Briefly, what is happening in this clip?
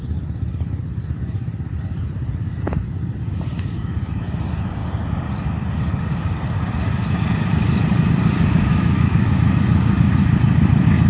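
Diesel-electric locomotive CC 203 hauling a passenger train as it approaches.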